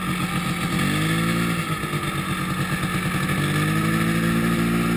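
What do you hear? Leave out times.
Yamaha snowmobile engine running under way, its note rising and falling as the throttle is opened and eased.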